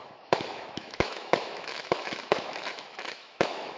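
Aerial fireworks going off in quick succession: about eight sharp bangs, some fainter than others, each trailing off in a fading wash of noise before the next.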